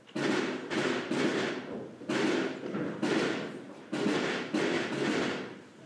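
A drum beaten in a steady rhythm, about ten hits in loose groups of two or three, each with a short echoing tail in a large room.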